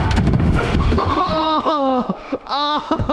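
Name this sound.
bike crash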